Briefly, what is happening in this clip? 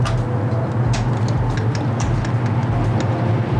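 Scattered small clicks and ticks as a spark plug is threaded into the engine's plug hole by hand with a spark plug socket and extension, over a steady low hum.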